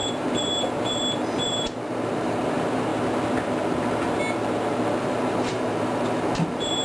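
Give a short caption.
APC uninterruptible power supply beeping its alarm while it runs on battery through unstable mains power.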